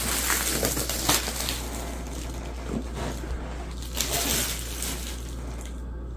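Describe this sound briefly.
Plastic shrink wrap being torn open and peeled off a laptop box, crinkling through most of the stretch, with louder bursts.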